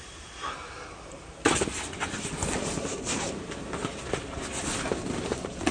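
Close, irregular rustling and clicking from people shifting and handling gear inside a pop-up hunting ground blind, starting suddenly about one and a half seconds in after a near-quiet start.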